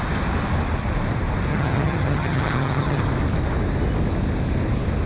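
Sea waves breaking and washing through rounded boulders on a rocky shore, a steady loud surge of surf, with wind buffeting the microphone as a deep rumble underneath.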